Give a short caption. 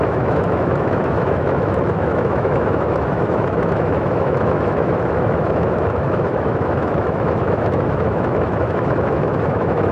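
Steady rain, an even, unbroken hiss.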